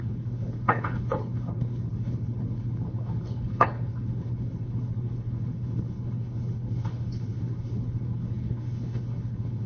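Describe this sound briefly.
Glass bottles being handled and set down on a hard bench: a handful of separate clinks and knocks, spread out, over a steady low hum.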